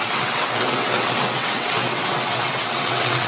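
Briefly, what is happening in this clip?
LEGO City Express Passenger Train (60337) running on plastic LEGO track: its battery-powered motor whirring and the wheels rattling over the rails.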